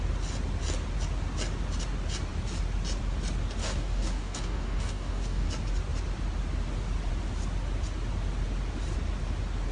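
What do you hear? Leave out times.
Soft pastel being worked over sanded UART pastel paper: a steady run of faint, quick scratchy strokes as colour is laid in and rubbed over the apple.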